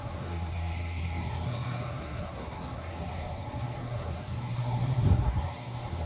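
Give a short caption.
Corded electric pet hair clippers running with a steady buzzing hum while cutting a dog's coat.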